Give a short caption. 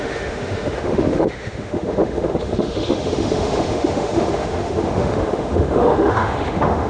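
Strong wind buffeting the microphone in gusts, over the sound of surf breaking on the beach.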